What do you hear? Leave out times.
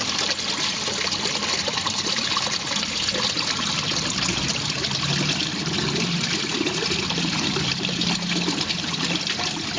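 Water flowing steadily through a small roadside drain channel, a continuous rushing trickle over stones.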